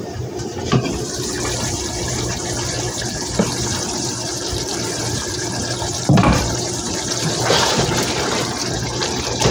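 Pot of beef and tomatoes simmering on a gas stove, a steady bubbling hiss with a faint low hum under it. A few light clicks, a louder clank about six seconds in as the pot is opened and handled, then a spatula stirring in the pot near the end.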